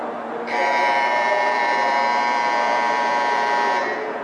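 Platform departure buzzer at a Shinkansen station, sounding one steady tone for about three seconds. It starts suddenly under a second in and cuts off sharply. It signals that the train's doors are about to close.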